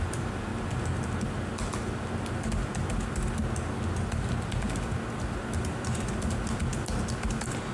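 Typing on a computer keyboard: a run of quick key clicks, thickest in the second half, over a low steady hum.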